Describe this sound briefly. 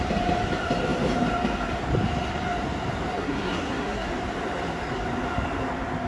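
Container wagons of a JR Freight freight train rolling past, their wheels clattering over the rail joints.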